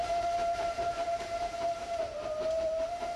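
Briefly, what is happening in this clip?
Class 423 steam tank locomotive 423.0145 working a freight train.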